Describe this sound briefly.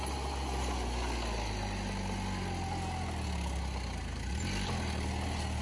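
Komatsu bulldozer's diesel engine working under changing load.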